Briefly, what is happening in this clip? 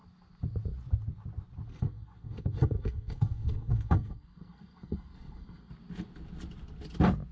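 White rabbits shuffling and scuffling in a glass-walled enclosure. Irregular knocks and scrapes run over a low rumble.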